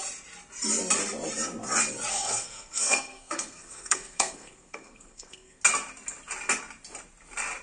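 Metal spatula stirring and scraping shredded potatoes around a kadai, with repeated scrapes and clinks of metal on the pan. A single sharp clank about five and a half seconds in is the loudest, and the strokes die away near the end.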